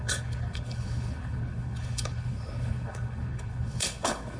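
Light clicks, then two sharp plastic snaps about a quarter-second apart near the end, as an oversized plastic retainer clip is pressed into the coil-spring pack of an MPS6/6DCT450 dual-clutch assembly to take up slack. A steady low hum runs underneath.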